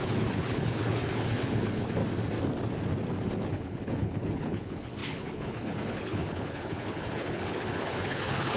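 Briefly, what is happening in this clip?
Steady engine and road noise heard from on board a moving vehicle, a continuous low rumble.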